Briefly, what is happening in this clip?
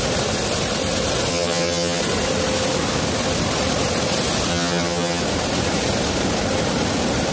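Komatsu hydraulic excavator's diesel engine running steadily, with a constant whine over a noisy haze.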